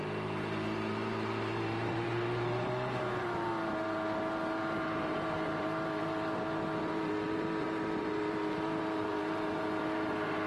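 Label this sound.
outboard motor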